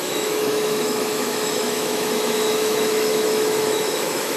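Bissell ProHeat Pet Turbo upright carpet cleaner running steadily: a constant motor whine over the rush of its suction.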